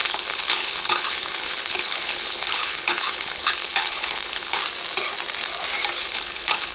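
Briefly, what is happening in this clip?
Cut yard-long beans and garlic sizzling in hot oil in a nonstick frying pan, stirred with a plastic spatula that scrapes and clicks against the pan.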